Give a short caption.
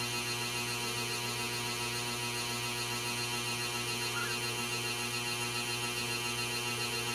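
Steady electrical mains hum with a buzzy edge, unchanging throughout.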